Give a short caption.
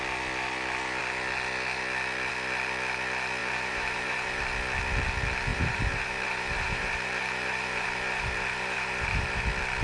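Battery-powered Hamron portable tyre pump's compressor running steadily at an even pitch while inflating a soft ball towards a preset 0.3 bar.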